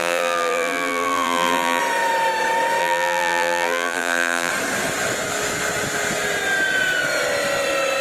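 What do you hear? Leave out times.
Homemade drill press boring large holes through plywood: the motor runs steadily under load.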